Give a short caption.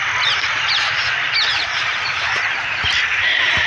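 Many birds chirping and calling together: a steady chatter of short chirps that glide up and down in pitch.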